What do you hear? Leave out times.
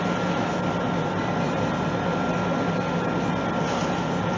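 Steady drone of a 63-foot Blackwell sportfishing boat's engines running under way, mixed with the rush of wind and water.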